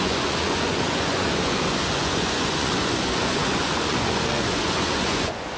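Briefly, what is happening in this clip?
Waterfall's rushing water.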